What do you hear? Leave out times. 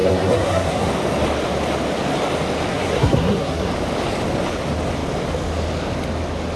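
Outboard motors on center-console boats running through choppy inlet water, their drone shifting in pitch as different boats pass. Beneath them are constant wave wash and wind on the microphone, with a few sharp thumps.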